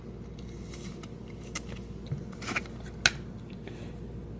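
Thin clear plastic card sleeve crinkling as a trading card is slid into it: a few faint, brief rustles and ticks, the loudest a little over three seconds in.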